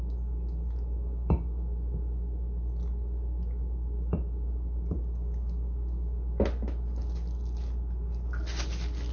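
Handling noise: a few separate light knocks and clicks, then a short burst of rustling near the end, over a steady low hum.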